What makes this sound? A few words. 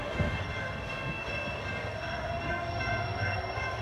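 train horn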